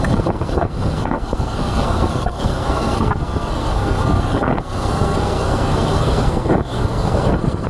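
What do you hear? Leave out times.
Motorcycle engine running steadily while riding, with wind buffeting the microphone and road noise.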